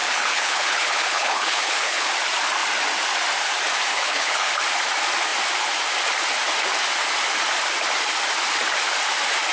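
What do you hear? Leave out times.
Shallow rocky stream running steadily.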